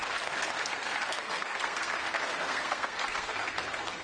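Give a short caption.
A crowd applauding, dense clapping that starts all at once and carries on steadily.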